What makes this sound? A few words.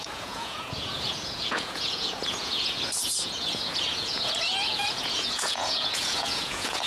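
birds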